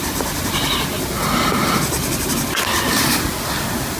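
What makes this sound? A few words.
colored pencil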